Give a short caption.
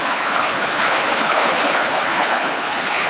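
Small Gulf of Mexico waves breaking and washing up a sand beach.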